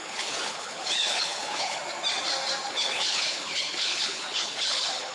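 Long-tailed macaque squealing: a fast string of short, high-pitched squeals starting about a second in.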